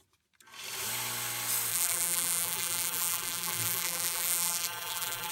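Grizzly belt sander running with a steady hum, with a rubber belt-cleaning stick held against the moving sanding belt to clear the clogged sawdust from it. The sound starts about a second in.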